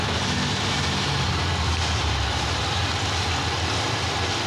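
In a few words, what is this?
rumble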